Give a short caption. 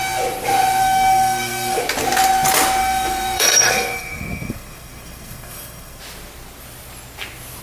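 A cordless power tool with an Allen socket running in several short bursts of steady whine on the roof-rack screws, stopping and starting again, with loud knocks from handling the tool and rack in between.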